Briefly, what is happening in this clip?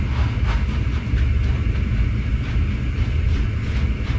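Steady low rumble, with faint scattered rubbing and ticking as a microfiber cloth is wiped over an alloy wheel and its tyre.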